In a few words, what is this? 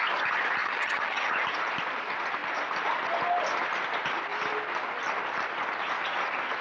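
audience applause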